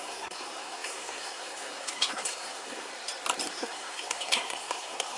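A hand mixing thin gram-flour and rice-flour batter for boondi in a steel vessel: irregular small wet splashes and squelches as the fingers work through the liquid.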